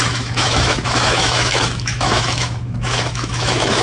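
Clear plastic packaging bag crinkling and rustling irregularly as it is handled.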